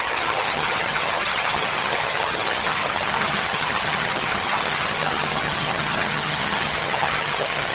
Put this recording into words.
creek is coming back into its shape after being broken down by cascades